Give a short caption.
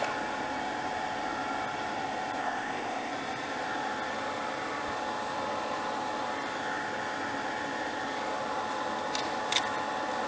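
A handheld hot-air dryer blowing steadily with a constant motor hum while it dries wet paint and powder on small paper cards.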